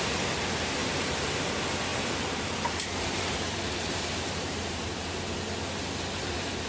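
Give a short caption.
Tropical storm wind and rain making a steady rushing noise.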